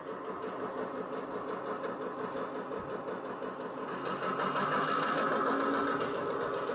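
Simulated EMD F7 diesel engine sound from a TCS WOWSound decoder, played through twin Tang Band speakers in an HO-scale F7 B unit: a steady, bassy engine throb that gets louder around four and a half seconds in.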